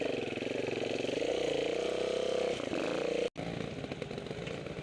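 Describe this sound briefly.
Trials motorcycle engines revving in short, uneven blips.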